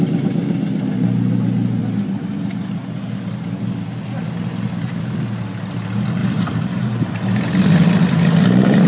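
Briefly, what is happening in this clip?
Mercedes-Benz CW311's AMG-tuned V8 running.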